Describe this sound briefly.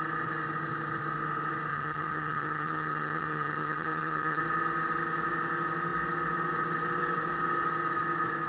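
Ski-Doo snowmobile engine running steadily under way on a trail.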